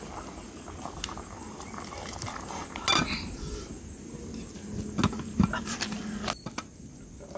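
Scattered clicks and knocks of cooking over an open wood fire on stones: firewood being pushed under the pot and a metal cooking pot being handled. One sharp clank about three seconds in, with a few lighter knocks in the second half.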